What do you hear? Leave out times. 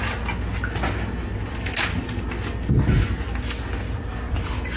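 Kitchen clatter from food preparation: a few separate sharp knocks and clicks of dishes and utensils.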